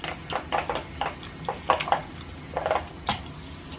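Close-miked eating sounds from a seafood boil: a string of short, irregular wet smacks and clicks from chewing and handling crab and shrimp, over a faint steady low hum.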